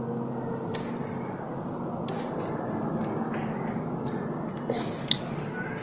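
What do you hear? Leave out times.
Child eating instant cup noodles with chopsticks: scattered clicks of the chopsticks and wet, squishy eating noises over steady background noise.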